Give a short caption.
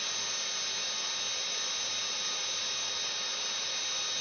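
Machifit 500W ER11 spindle motor running as a cross-slide drill, its bit drilling across a metal tube held in the lathe chuck.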